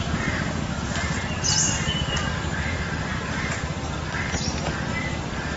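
A steady low engine-like hum with a fast throb, with a few short, high bird chirps over it about a second in, just before two seconds and about four and a half seconds in.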